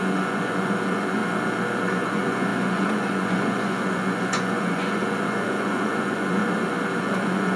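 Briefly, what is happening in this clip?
Steady electrical hiss and hum with no speech.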